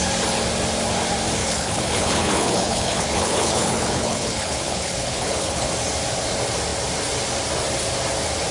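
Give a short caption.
Kawasaki Kinki Sharyo C151 metro train running on the track, heard from inside the car: a steady rumble of wheels and running gear with a hum of motor tones.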